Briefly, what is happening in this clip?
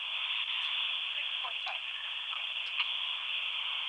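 Open telephone line on a bad connection: a steady hiss with scattered faint clicks and a couple of brief, faint voice fragments.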